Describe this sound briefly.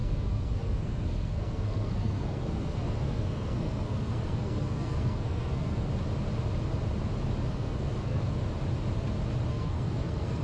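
Steady in-flight noise on an Airbus A320 flight deck: a constant low rumble with a hiss over it, unchanging throughout.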